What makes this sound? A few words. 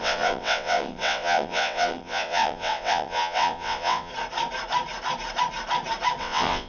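hacksaw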